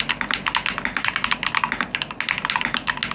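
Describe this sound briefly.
Fast, continuous typing on a mechanical keyboard with lubed KTT Strawberry linear switches, in a stacked acrylic case with a top-mounted Gravoply plate, a three-layer tape mod and no foam.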